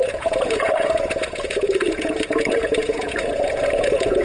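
Muffled underwater water noise heard through a camera's waterproof housing, with a steady crackle of bubbles as air streams from a submerged snorkel.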